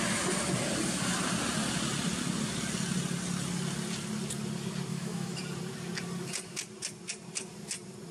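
A motor vehicle's engine humming steadily, then fading away, followed near the end by a quick run of six sharp clicks, about four a second.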